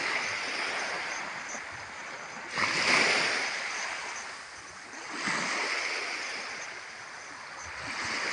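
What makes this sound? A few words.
sea waves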